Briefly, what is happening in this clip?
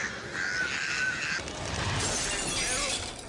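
Film soundtrack of crows cawing over and over in harsh, wavering calls.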